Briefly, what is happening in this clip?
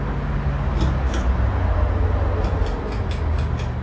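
Casablanca Wailea ceiling fan running on a replacement start/run capacitor: a steady low motor hum over a rumble of moving air.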